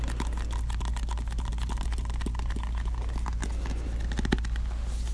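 A small cosmetic jar handled close to the microphone: a quick, uneven run of light clicks and taps from its lid.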